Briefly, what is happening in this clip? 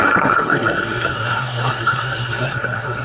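Underwater bubbling: a steady rush and gurgle of air bubbles rising through water.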